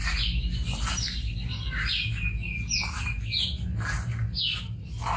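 Several small birds chirping and singing, in many short rapid calls, some sweeping up or down in pitch, over a steady low hum.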